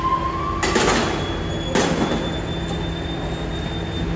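BYD electric garbage truck's bin-lifting and compacting machinery working: a steady hum with a faint whine that rises and stops about a second in, two sharp metal clunks about a second apart, then a thin high squeal lasting a couple of seconds.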